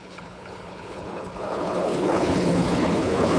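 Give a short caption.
TRAVYS regional electric train passing close by on a curve.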